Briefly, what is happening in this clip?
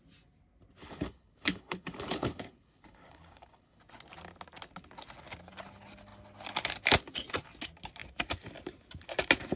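Cardboard trading-card booster box being handled and opened by hand.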